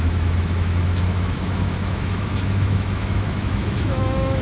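Steady low rumble of street traffic, with a voice heard briefly near the end.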